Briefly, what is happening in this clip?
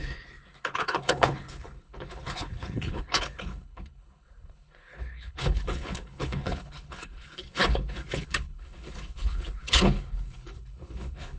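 Screwdriver and hands working at a metal car radio and its mounting under the dashboard while the radio is taken out: irregular clicks, taps, scrapes and clunks of metal on metal, with low rumbling handling noise throughout.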